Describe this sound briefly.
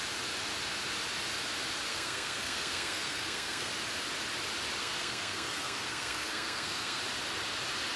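Jet engines of drag cars running at the starting line: a loud, steady rushing hiss.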